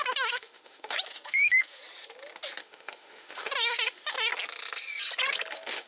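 Cordless drill/driver running in four short bursts, driving bolts through a plastic transducer shield into a kayak hull, with high, wavering squeals as the bolts bite.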